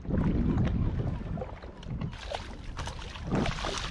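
A hooked summer flounder (fluke) splashing and thrashing at the surface beside a kayak, starting about two seconds in and loudest near the end. Wind on the microphone rumbles underneath.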